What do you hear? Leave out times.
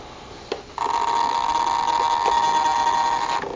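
A steady, high-pitched electric whine holding one tone.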